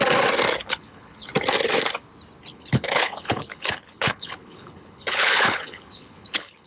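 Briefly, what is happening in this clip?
Steel shovel scraping and slapping through wet concrete on a concrete slab.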